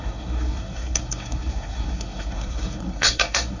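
Makeup brush tapped three times in quick succession against a powder foundation container, sharp clicks near the end, knocking excess powder off the bristles. A few faint clicks come earlier as the brush works in the powder.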